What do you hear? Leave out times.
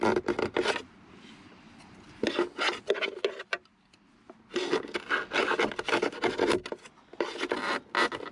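Plastic dashboard trim of a Holden VS Commodore being worked loose by hand: rubbing and scraping with many sharp clicks, coming in bursts with short pauses.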